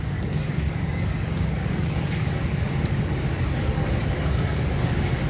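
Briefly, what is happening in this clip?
Steady low rumble of road traffic, with a few faint light clicks.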